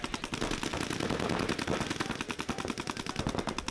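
Paintball markers firing in rapid, continuous strings of shots, roughly a dozen shots a second.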